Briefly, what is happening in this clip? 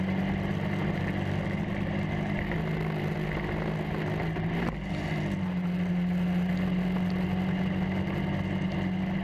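Kart cross buggy's engine heard on board, running at steady high revs.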